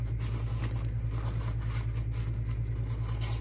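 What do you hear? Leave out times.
Paper towel crinkling and rustling in gloved hands as it wipes alcohol off a freshly printed resin part, with many small irregular crackles over a steady low hum.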